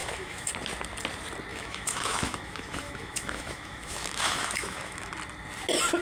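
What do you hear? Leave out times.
Close-up chewing of crunchy banslochan (tabasheer, the chalky silica from bamboo): irregular crisp crunches and crackles in the mouth.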